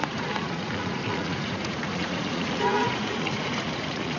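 Hot oil sizzling steadily as battered brinjal bajji deep-fry in a large kadai. About three seconds in comes a brief toot, like a horn.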